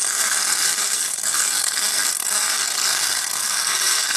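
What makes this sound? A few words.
welder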